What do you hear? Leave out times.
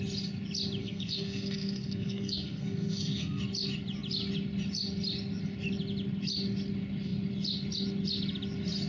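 Small birds chirping in quick, repeated calls over a steady low drone from the Sulzer diesel engine of an LDE2100 (060-DA) diesel-electric locomotive running slowly during shunting.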